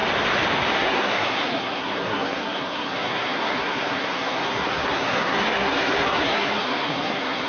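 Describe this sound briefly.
Small waves washing onto a sandy beach.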